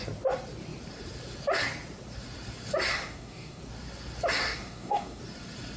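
A sleeping dog dreaming, giving short soft woofs and huffs in its sleep, about six in a row, roughly one a second.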